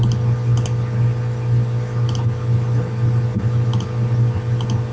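A handful of faint, scattered clicks from a computer mouse and keyboard over a steady low electrical hum.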